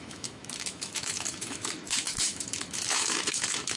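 Thin plastic shrink-wrap being torn and peeled off a small card-deck box, with a run of crinkling and crackling. Two sharp clicks come a little past halfway, and a louder crinkle follows about three seconds in.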